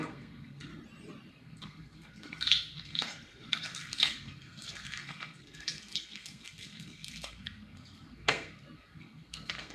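A person chewing and making mouth noises while eating by hand, with irregular soft clicks. The sharpest come about two and a half, four and eight seconds in.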